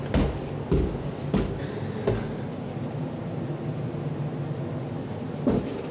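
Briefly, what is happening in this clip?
Footsteps climbing carpeted stairs.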